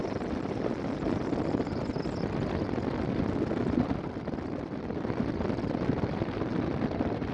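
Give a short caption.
Steady running noise of a moving vehicle.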